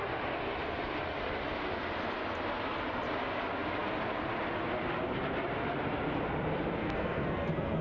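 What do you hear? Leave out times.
Steady jet noise from a formation of nine Canadair CT-114 Tutor jet trainers flying overhead, an even rushing drone with no change in level.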